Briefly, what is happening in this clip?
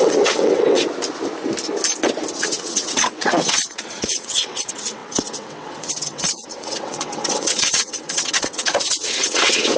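Scattered clicks, knocks and jingling as someone gets into a boxy Mitsubishi Lancer.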